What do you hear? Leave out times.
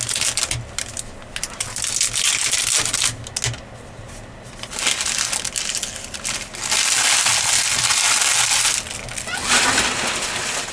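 Trading card packs being handled: foil wrappers crinkling and tearing and cards clicking as they are flicked through.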